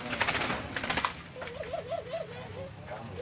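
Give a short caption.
Zebra doves (perkutut) cooing in their aviary cages.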